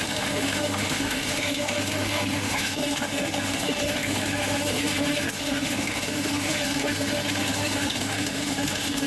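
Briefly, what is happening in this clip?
Aquarium filter outlet splashing and gurgling steadily into the tank, its stream falling onto the surface because the water level is low and churning up bubbles. A steady low hum runs underneath.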